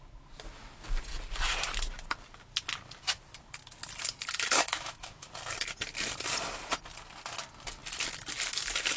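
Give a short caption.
Plastic food packaging crinkling and rustling as sliced ham is peeled from its pack and laid on bread.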